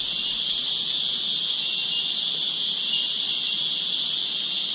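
Steady insect chorus, most likely cicadas, making a continuous high-pitched drone that holds level without pause.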